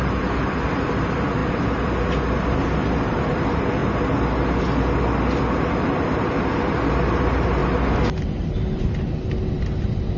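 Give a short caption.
Steady airliner cabin noise in flight, a wide rushing drone of engines and airflow heard from a window seat.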